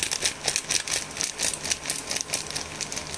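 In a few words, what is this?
plastic packet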